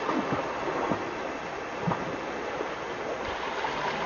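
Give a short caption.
Steady rush of moving water, with a few faint knocks.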